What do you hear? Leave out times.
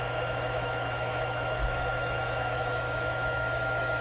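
Handheld craft heat tool blowing steadily, with a thin high whine over its fan, as it heats wet puff paint until the paint dries and puffs up.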